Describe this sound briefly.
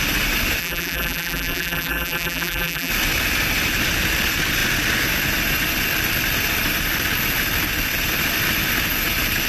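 Helicopter in flight heard from an open door-gun position: a steady rush of rotor and wind noise.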